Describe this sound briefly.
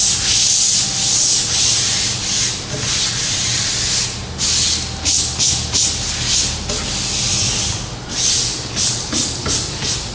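Hands sweeping and rubbing over a poker table's fabric cloth, smoothing it down onto the table top.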